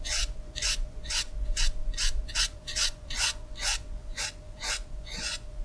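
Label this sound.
marker on paper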